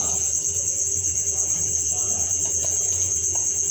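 A steady, high-pitched, evenly pulsing insect trill, with a few faint soft taps as cucumber slices are set on the burgers.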